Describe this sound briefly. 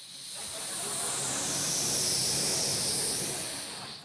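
A man making a long, loud hissing 'shhh' with his mouth into a microphone, imitating a barbecue fire hissing out as it is doused.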